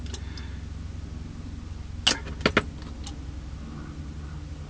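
A few short, light clicks and taps as the plastic screw cap of a square glass bottle of Tamiya quick-setting thin cement is unscrewed and handled, over a low steady hum; the clicks come in a cluster a little past the middle.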